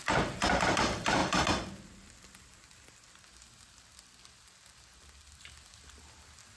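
Fried rice sizzling in a skillet as it is tossed with metal tongs. About half a second in comes a quick run of sharp clatters of the tongs against the pan, then the sizzle dies down to a faint hiss, the heat having just been turned off.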